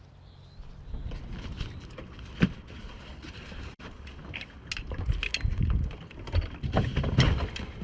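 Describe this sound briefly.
Scattered knocks, clicks and rubbing of gear and rope being handled aboard a plastic pedal kayak, over a steady low rumble.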